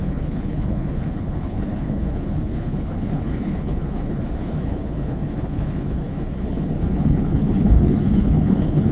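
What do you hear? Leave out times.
Steady low rumble of a WMATA Metrorail 3000-series railcar running between stations, heard from inside the car.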